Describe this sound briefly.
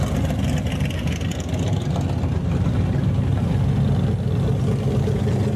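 Classic cars and hot rods driving past one after another, their engines running loud and revving up several times as each pulls by.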